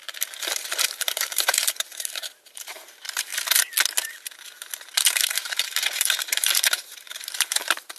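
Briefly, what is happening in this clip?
Doll packaging being handled and torn open by hand.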